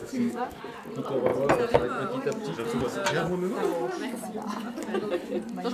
L'Hocaille, Ottignies-Louvain-la-Neuve, Belgique - KAP Le Levant
The workshop is near to the end. People are kneading the bread and everybody is happy. As this is friendly, ambience is very noisy ! After kneading, students will go back home and they will be able to bake it. Persons with down syndrome taught perfectly students.
Ottignies-Louvain-la-Neuve, Belgium, 24 March 2016